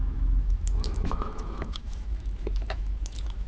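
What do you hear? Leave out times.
Close-miked eating of soy-sauce-marinated raw swimming crab: biting and crunching through the shell and legs.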